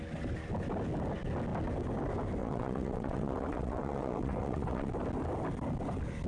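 Boat motor running under way, nearly buried by heavy wind buffeting on the microphone and the rush of the hull through the water.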